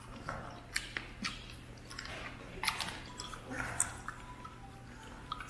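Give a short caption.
A person chewing a yellow cherry close to the microphone.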